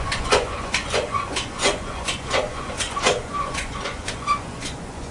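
Engine hoist being rolled with the engine hanging from it, giving repeated sharp clicks and short squeaks, roughly two a second.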